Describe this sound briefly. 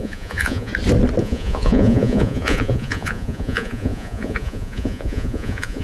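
Allen wrench backing out the last end-cap bolt on a Clack WS2 water softener valve: faint scattered clicks and light handling noises.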